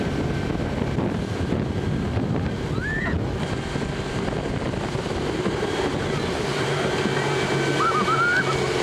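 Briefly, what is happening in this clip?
Motorboat engine running steadily under way while towing, with water rushing and churning in the wake and wind buffeting the microphone.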